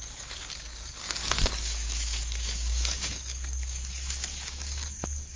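Leaves and undergrowth rustling and crackling as bushes are pushed through, with a deep rumble of handling on the microphone and a sharp click about one and a half seconds in. A steady high insect drone runs underneath.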